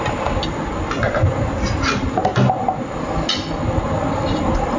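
Metal fork and spoon clinking and scraping against a plate of rice and fish while eating: several light clinks, bunched in the middle.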